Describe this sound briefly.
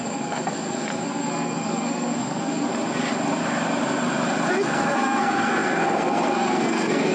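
An engine hums.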